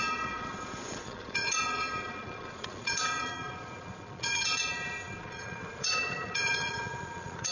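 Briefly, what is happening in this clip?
Level-crossing warning bell ringing as the barriers are lowered.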